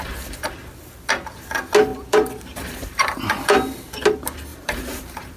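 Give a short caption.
Hand wrench working a long, rusted bolt that holds the brake cable on a rear axle.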